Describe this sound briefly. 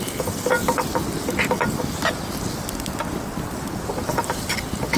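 Wood campfire crackling.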